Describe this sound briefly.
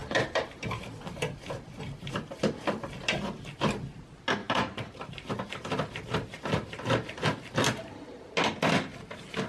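Scattered clicks, knocks and rattles of cable connectors being unplugged and wires handled inside an HP Compaq Pro desktop's metal case.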